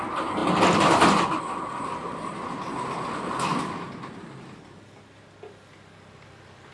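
A large sheet-metal sliding gate rolled open along its track: a clank as it starts, a grinding roll for about four seconds, and another clank as it reaches the end.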